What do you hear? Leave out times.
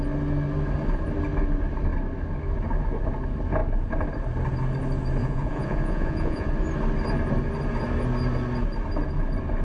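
Side-by-side UTV engine running under the rider, its pitch rising and falling as the throttle comes on and off over rough trail, with constant rattle and trail noise.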